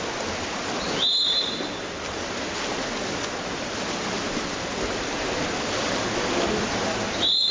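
Referee's whistle blown twice, about six seconds apart, each blast short and shrill, over a steady wash of splashing pool water.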